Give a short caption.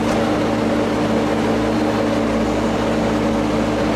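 Freight cars of a slow-moving work train rolling past close by, with a steady engine hum and the rumble and clatter of wheels on rail.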